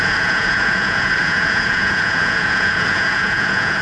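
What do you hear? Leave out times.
Kawasaki Ninja 300's parallel-twin engine running at a steady cruise while riding, mixed with wind and road noise on the microphone.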